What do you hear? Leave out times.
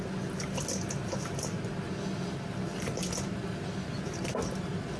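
Fried chicken wings tossed in buffalo sauce in a stainless steel bowl: wet squishing, with a few sharp clinks of the metal bowl, over a steady low hum.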